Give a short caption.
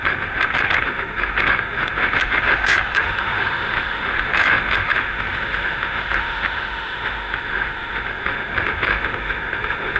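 Bicycle riding along a paved path.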